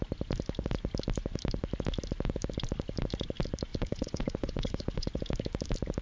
Hydrophone stereo drips part of the source material for Walking Holme, an audio and video installation for Holmfirth Arts Festival.